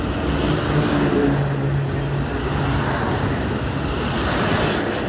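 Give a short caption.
Road traffic noise heard from a moving vehicle.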